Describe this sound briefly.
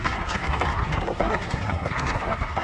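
Riding noise from a Voodoo Zobop-e electric mountain bike: wind buffeting the microphone over tyres rolling on soft ground, with steady rattling and crunching throughout.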